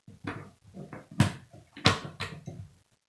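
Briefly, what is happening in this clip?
Plastic K'nex rods and connectors clicking and knocking as they are handled and snapped together: a string of sharp, irregular clicks.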